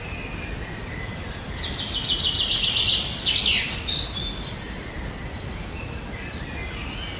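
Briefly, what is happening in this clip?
Songbird singing.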